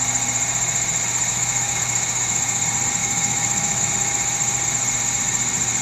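Stepper motor of a self-centering turntable rotary axis whining at one steady pitch as it turns a toothpick during a rotary test, then winding down at the very end. Underneath is a steady high-pitched hiss.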